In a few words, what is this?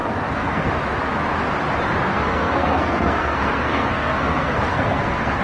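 road traffic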